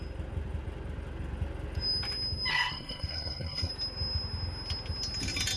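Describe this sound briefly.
1956 Ferguson TO35 tractor engine idling with a steady pulsing rumble.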